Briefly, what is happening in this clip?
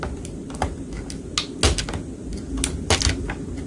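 Small hard plastic action-figure accessories clicking and tapping against each other and the fingers as they are handled, in quick irregular clicks, with a thin clear plastic bag crinkling now and then.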